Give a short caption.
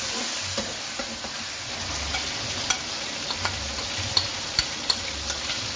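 Food sizzling as it is stir-fried in a wok, a metal spatula scraping and clinking against the pan.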